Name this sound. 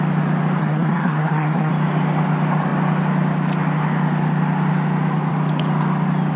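trolling motor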